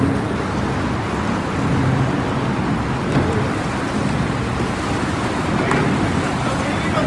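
Steady outdoor background noise, a low rumble and hiss, with faint distant voices.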